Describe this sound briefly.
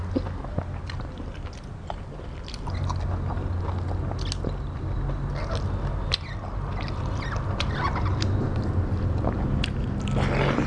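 Close-miked chewing and mouth sounds of a person eating rice and vegetable dishes by hand, with many short wet clicks and smacks, over a steady low hum.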